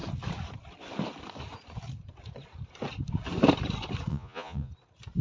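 Shredded paper packing and cardboard rustling and crackling as hands rummage through a delivery box, with irregular low thuds from handling the box.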